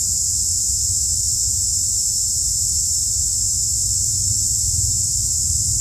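Steady, high-pitched chorus of insects, unbroken throughout, with a low rumble underneath.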